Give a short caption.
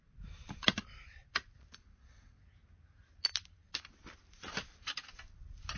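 Pick mattock striking into rocky soil: a string of sharp, irregular chops and knocks, some in quick pairs, with short pauses between.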